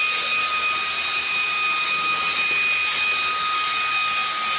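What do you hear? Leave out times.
Dreame V11 cordless stick vacuum running steadily, a high-pitched motor whine over rushing air, as its small brush head is pushed over a quilted mattress.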